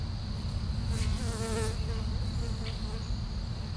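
A flying insect buzzing briefly past, its pitch wavering, a little over a second in. Under it runs a steady high-pitched insect drone and a low rumble.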